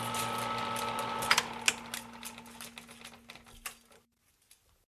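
Rapid clicking and crackling over a hiss, with a low held tone underneath, fading out over about four seconds. A couple of sharper, louder clicks stand out about one and a half to two seconds in.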